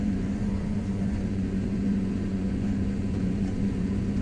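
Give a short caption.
Kubota M7172 tractor's four-cylinder turbo-diesel engine running at a steady pitch under load, pulling a plough, heard from inside the cab.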